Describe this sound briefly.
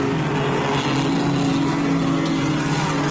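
Engines of several compact Outlaw Tuner race cars running laps on a dirt oval, several engine notes overlapping and rising and falling in pitch as the cars accelerate and lift.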